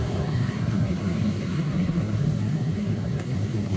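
Steady low rumble of road traffic going by.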